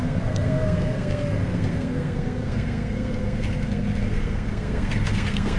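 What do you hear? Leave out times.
Mercedes-Benz Citaro city bus idling at a stop, heard from behind: a steady low engine drone.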